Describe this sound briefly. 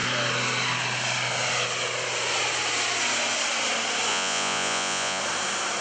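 Lockheed C-130J-30 Hercules taking off and climbing overhead, its four Rolls-Royce AE 2100 turboprops and six-blade propellers running at takeoff power.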